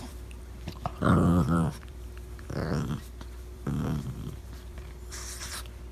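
Dogs play-growling three times during rough play, the first growl the longest and loudest.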